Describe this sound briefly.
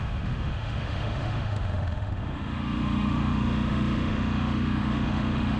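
Suzuki KingQuad 750 ATV's single-cylinder engine running as it is ridden, picked up close from the handlebars.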